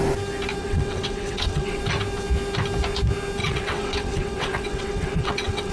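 Irregular light clicks and ticks of hand tools, a few a second, over a steady hum, while an oil temperature sensor is fitted in place of the oil drain plug on a Harley-Davidson Milwaukee-Eight.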